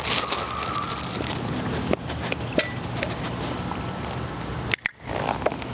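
Steady outdoor background noise with a low hum and scattered small clicks, with a short dip and a couple of sharp clicks about four and a half seconds in.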